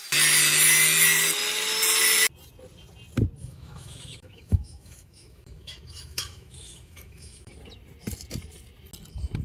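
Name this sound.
angle grinder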